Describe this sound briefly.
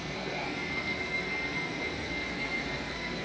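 Plastic-recycling extruder line with its screen changer running, discharging molten plastic: a steady machine drone with a constant whine over a low hum.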